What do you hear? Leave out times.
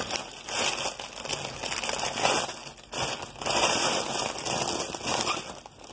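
Clear plastic packaging crinkling as a diamond painting kit is unwrapped and handled, in irregular bursts with short pauses between.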